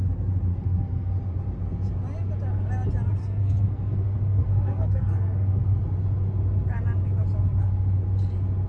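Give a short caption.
Steady low road rumble heard inside a car's cabin while it cruises on a highway.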